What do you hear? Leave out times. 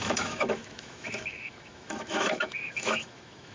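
Rustling, clicks and several sharp knocks from handling cut bait and tackle in a boat while a hook is re-baited.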